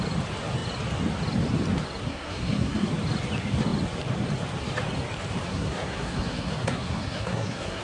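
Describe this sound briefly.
Storm ambience: a steady rush of rain and wind.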